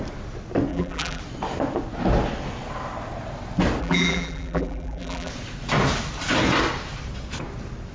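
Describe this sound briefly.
Utensils knocking and scraping against a ceramic bowl while food is mixed and topped.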